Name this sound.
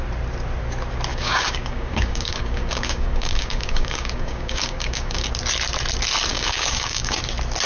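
foil wrapper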